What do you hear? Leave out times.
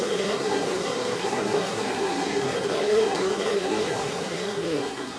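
Bandsaw running with a steady hum while it cuts through a round wooden bowl blank.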